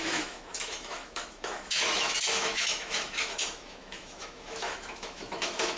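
A bundle of computer cables rustling and scraping as it is pushed and pulled through the cable-routing holes of a PC case, with small clicks and knocks. The handling is busiest about two seconds in.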